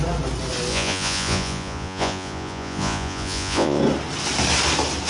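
Cardboard and plastic sofa packaging being handled and torn open: irregular rustling and scraping, with a louder burst about four seconds in.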